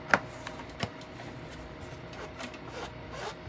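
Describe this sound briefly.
Scattered light clicks and taps of clear acrylic stamp blocks and craft supplies handled on a tabletop.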